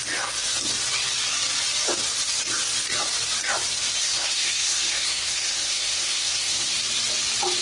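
Chicken livers, garlic and onion sizzling hard in hot oil in a wok, with a spatula scraping and stirring against the pan about once a second. The sizzle cuts off suddenly just before the end.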